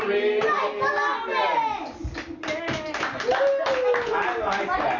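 A small group of people clapping, with several voices talking and calling out over the applause.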